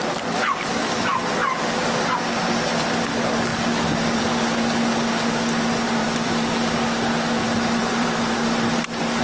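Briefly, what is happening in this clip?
Steady rushing outdoor noise with a low steady hum beneath it, as from wind and a running motor, while faint voices come and go in the background.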